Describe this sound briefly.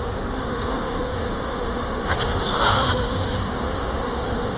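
A swarm of honeybees buzzing, a steady hum.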